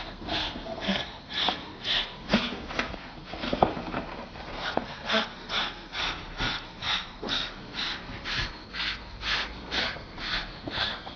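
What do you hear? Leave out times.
Cockatoo hissing in a threat display.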